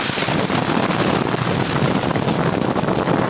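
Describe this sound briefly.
Wind buffeting the microphone.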